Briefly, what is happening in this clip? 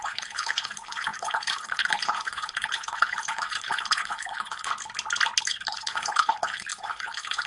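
Running water splashing steadily, full of small spattering ticks.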